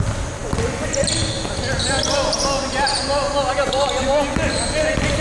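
Basketball players in a live drill on a hardwood gym floor: sneakers squeaking in short high-pitched chirps, a few sharp knocks from the ball, and players calling out faintly.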